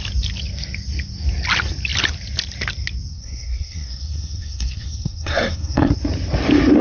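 Hands splashing and scooping in shallow muddy water while lifting a large snail out of wet sand, in short sloshes, louder near the end. A steady insect chorus of crickets runs underneath.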